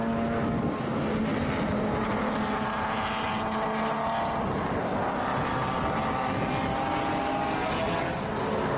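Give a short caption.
Historic racing cars' engines passing at full throttle, several at once, the pitch climbing repeatedly and dropping at each gear change.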